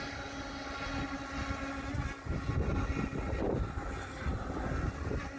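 Radio-controlled speedboat's motor running at a steady pitch as the boat races and turns across the water, with a few brief gusts of wind on the microphone.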